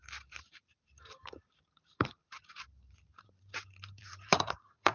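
Handling noise of a phone being moved about while recording: irregular short crackles and knocks, with a sharp click a little after two seconds and a louder knock near the end, over a low hum.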